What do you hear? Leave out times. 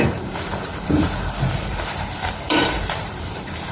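Prawn fry cooking on low flame in a nonstick pan, a faint sizzle as a spatula stirs the prawns, with four short knocks of the spatula against the pan.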